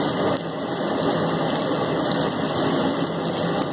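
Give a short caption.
Shami kababs shallow-frying in hot oil in a frying pan: a steady sizzle.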